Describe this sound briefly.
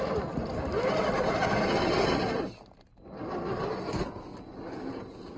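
Brushed 540 electric motor and geared drivetrain of an SCX10 II RC rock crawler whining under throttle as it climbs over rocks, the pitch wavering with the load.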